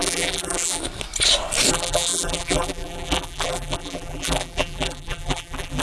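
A person biting into and chewing crunchy food: a steady run of sharp, crackling crunches.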